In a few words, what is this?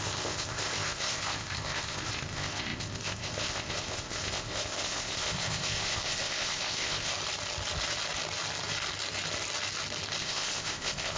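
plastic bag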